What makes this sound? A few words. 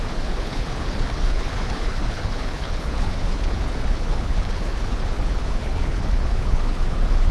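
noise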